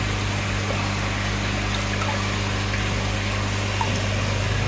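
Aquarium pump humming steadily, with water trickling and splashing in the tank.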